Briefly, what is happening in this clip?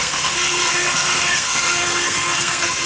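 Homemade band sawmill running, its blade slicing a plank of johar (kayu hitam) wood as it is fed along the table.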